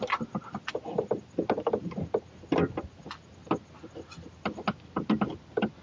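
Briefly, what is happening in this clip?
Screwdriver and hands working the latch of a pickup's pop-out rear quarter window.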